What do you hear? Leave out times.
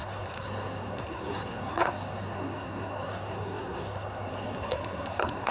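Metal soldering-iron tips clinking against each other and tapping down on a wooden workbench.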